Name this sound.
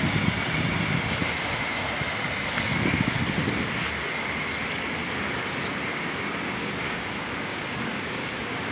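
vehicle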